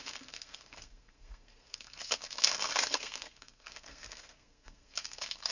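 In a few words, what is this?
foil wrapper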